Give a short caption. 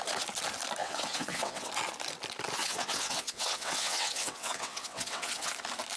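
Crinkling and tearing of plastic and foil wrapping as a sealed trading card box is opened and its foil card packs are handled.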